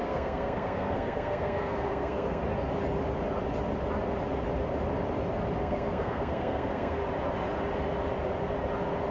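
Interior noise of an SMRT C151 metro train running at steady speed: a constant rumble of wheels on track with a steady tone running through it.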